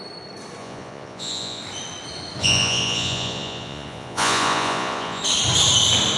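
Badminton players' court shoes squeaking and scuffing on a wooden hall floor during a rally, in several short high squeals, with sudden louder impacts of footwork and racket strokes on the shuttlecock.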